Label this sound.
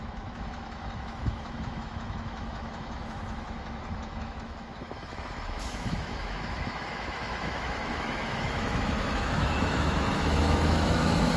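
diesel train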